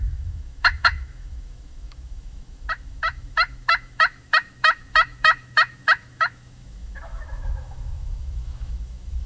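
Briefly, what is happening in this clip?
Wild turkey yelps.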